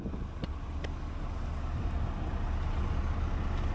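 Street traffic noise: a steady low rumble of passing vehicles, with wind blowing on the microphone.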